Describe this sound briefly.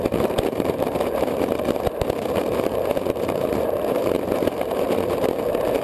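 Longboard wheels rolling fast down an asphalt street, heard close up from a camera mounted on the board: a loud, steady rushing noise that holds without a break.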